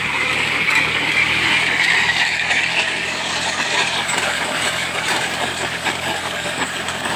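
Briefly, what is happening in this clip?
VST Shakti MT 270 27 hp compact tractor's diesel engine running steadily under load while pulling a disc plough through dry soil.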